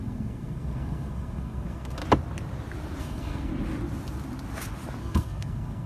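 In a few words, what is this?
background noise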